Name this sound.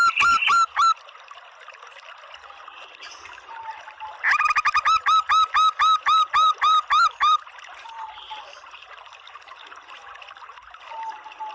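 zebra dove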